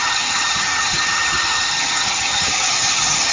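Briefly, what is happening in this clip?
Handheld hair dryer running steadily as it blows a dog's wet fur dry: an even rush of air with a thin, steady whine.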